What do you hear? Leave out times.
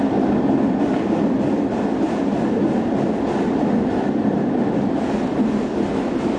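Tatra tram heard from inside the passenger car while under way: a steady running rumble of motors and wheels on the rails.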